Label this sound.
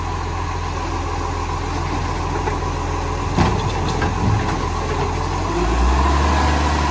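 garbage truck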